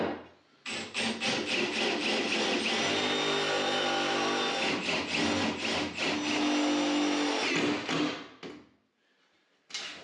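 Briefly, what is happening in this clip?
Cordless drill-driver running in a brief burst.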